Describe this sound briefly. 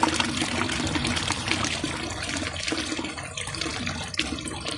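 Small waterfall, a thin stream of water pouring into a pool and splashing steadily on its surface.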